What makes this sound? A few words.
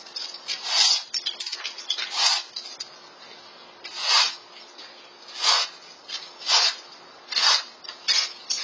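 broom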